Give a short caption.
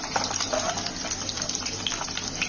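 Peanuts poured into hot oil in a kadai and sizzling as they fry, with a metal slotted spoon clinking against the pan.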